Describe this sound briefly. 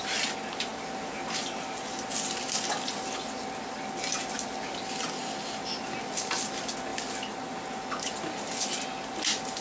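Kitchen knife filleting a whole isaki (chicken grunt) on a wooden cutting board: quiet slicing and scraping through the flesh, with a few sharp clicks of the blade against the board and bones.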